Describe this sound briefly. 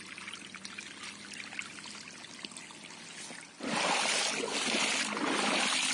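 Water running along a narrow earthen irrigation channel during a wheat field's first watering.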